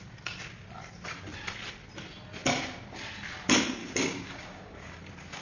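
Dull knocks and thuds as a large 80x160 cm porcelain floor tile is handled and set with suction-cup lifters; the two loudest come about two and a half and three and a half seconds in.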